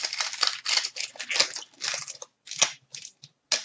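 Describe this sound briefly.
Hockey card pack wrapper being torn open and crinkled in the hands.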